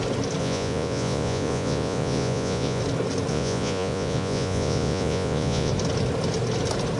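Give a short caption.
Steady rain falling during a thunderstorm, an even wash of noise with faint scattered drop ticks, over a constant low hum.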